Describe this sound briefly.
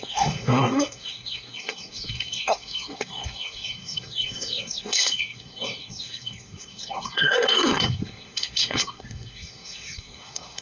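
Chickens clucking in a farmyard over a constant high-pitched chirping.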